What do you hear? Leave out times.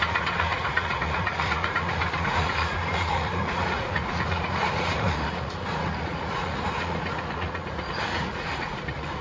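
Shantui SD22K crawler bulldozer working: its diesel engine running under load with the steel tracks clanking and rattling. The sound fades as the machine drives away, and the engine note rises briefly late on.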